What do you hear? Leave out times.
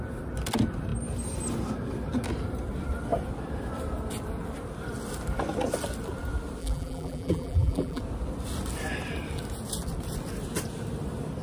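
Several sharp knocks and scrapes of a metal hive tool against the wooden frames of an open beehive.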